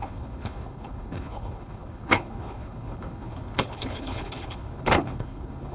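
A few sharp knocks and clicks as a spray bottle and tools are handled and set down on a boat deck, with a quick run of spray-bottle squirts onto a rag about three and a half seconds in.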